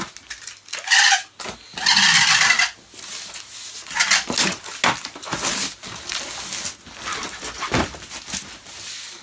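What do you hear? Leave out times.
Packing tape being run off a hand-held tape gun onto a cardboard box.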